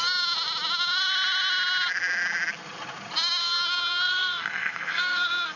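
Lamb bleating: two long, quavering bleats and a shorter third one near the end. It is a young lamb left by its mother, calling out as it is taken to a ewe.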